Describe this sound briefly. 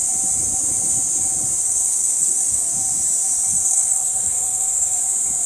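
A steady, shrill chorus of summer cicadas buzzing high in pitch.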